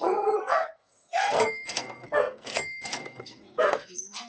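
A pet dog barking in a quick series of short, sharp barks.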